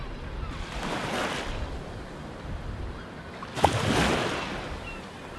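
Surf-like rushing noise that swells twice, about three seconds apart, over a low rumble. The second swell opens with a sharp knock.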